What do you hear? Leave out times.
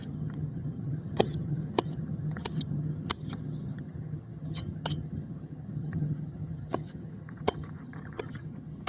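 Irregular sharp clicks of metal utensils knocking against a steel bowl as fruit is cut and handled, over a steady low hum.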